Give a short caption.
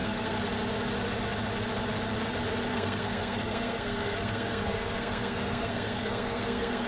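DJI F450 quadcopter's four E300 920kV brushless motors and 9.4-inch propellers running steadily in flight, picked up by the camera on the airframe: a loud, even drone with a high whine that wavers slightly in pitch.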